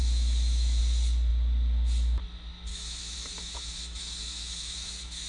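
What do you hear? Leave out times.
Gravity-feed spray gun hissing as it lays polyester primer onto a steel fender in long passes.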